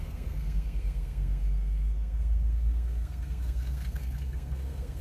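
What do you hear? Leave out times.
Car interior road noise.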